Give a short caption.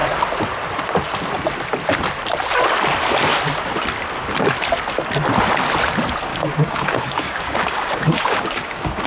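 Wooden rowboat being rowed: oars knocking and creaking in their oarlocks and the blades splashing through choppy water.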